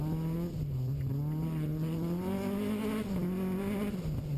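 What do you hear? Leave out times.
Rally car's engine revving hard on a gravel road, its pitch climbing through each gear and dropping sharply at the shifts and lifts, over a steady rush of tyre and gravel noise.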